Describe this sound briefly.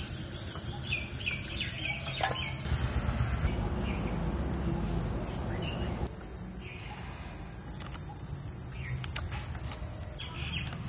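Steady high-pitched drone of insects, with light snaps and knocks as cauliflower florets are cut on a boti blade and dropped into a steel bowl.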